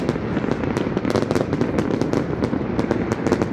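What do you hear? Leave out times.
Fireworks display.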